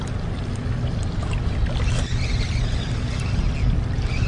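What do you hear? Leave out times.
Fast-flowing river water with a steady low hum.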